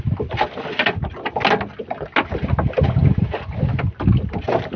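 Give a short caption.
Wind gusting on the microphone and water slapping against a small wooden boat, with irregular knocks and splashes as a fishing net is hauled in by hand over the bow.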